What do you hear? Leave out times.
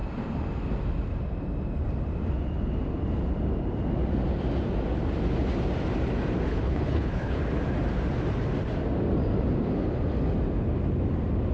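New York City subway train on the elevated line.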